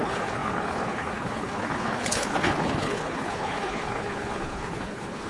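Steady city traffic rumble with a distant subway train approaching on the elevated tracks, and a brief louder clatter a little under halfway through.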